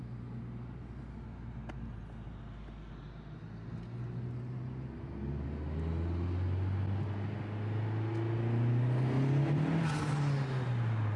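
Honda Civic Type R's turbocharged four-cylinder heard from inside the cabin while driving, its engine note climbing steadily from about halfway through to a peak near the end, then easing off. A brief rushing whoosh comes at the peak.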